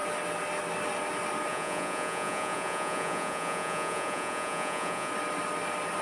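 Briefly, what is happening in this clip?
Reverse-osmosis plant's large electric motor and multistage high-pressure pump running steadily: a loud, even whine made of several steady tones over a constant rushing noise.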